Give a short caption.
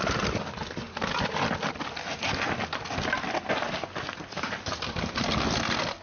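Downhill mountain bikes clattering down a rough dirt trail: chains, frames and suspension rattling and tyres scrabbling over dirt, rocks and roots. It comes in several loud passes.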